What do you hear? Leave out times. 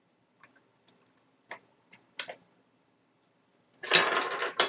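Hard plastic clicks and knocks from a Bosch cordless drill battery pack's case being pulled apart and handled.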